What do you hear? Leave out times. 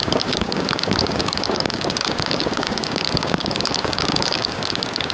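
Heavy rain hitting a car's roof and windows from inside the cabin: a dense run of sharp taps over a steady hiss.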